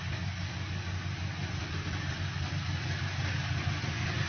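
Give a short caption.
KAI diesel locomotive hauling a passenger train as it approaches, its low engine rumble growing steadily louder.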